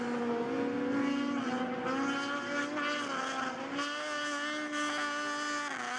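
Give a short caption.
Racing snowmobile engines running at high revs while the sleds skim across open water. The pitch rises and falls over and over as the riders work the throttle.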